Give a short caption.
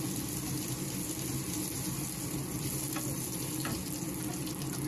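Sliced onion frying in hot oil in a stainless steel pan, a steady sizzle.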